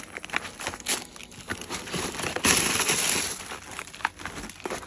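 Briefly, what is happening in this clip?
Pet-treat packaging crinkling and rustling as it is handled and unwrapped, with many small clicks and crackles.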